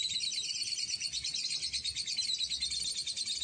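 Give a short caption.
Lovebird giving a long ngekek.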